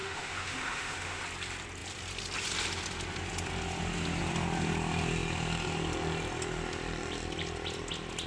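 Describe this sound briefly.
Water trickling and splashing around plastic crates of live, freshly harvested catfish being handled, with scattered sharp knocks and clicks.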